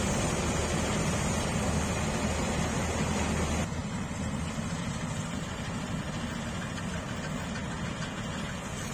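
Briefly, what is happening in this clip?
Tractor-mounted combine harvester, a Panesar unit on a New Holland tractor, running while cutting wheat: a steady diesel engine drone under the noise of the threshing machinery.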